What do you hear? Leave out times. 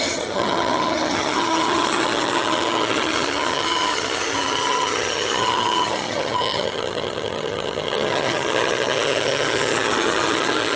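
Simulated truck diesel engine sound played by an ESP32 RC sound controller through a small loudspeaker, its pitch rising and falling as the truck speeds up and slows, with the smooth shifts of a software-simulated Allison automatic transmission with torque converter.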